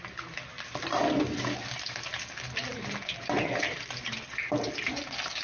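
Peeled boiled eggs frying in hot oil in a metal kadhai, a steady sizzle and crackle. A spatula knocks against the pan three times in the second half.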